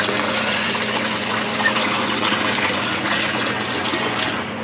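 Water gushing from a pipe and splashing into a concrete water trough, an even rushing splash that drops off near the end. A steady low hum runs underneath.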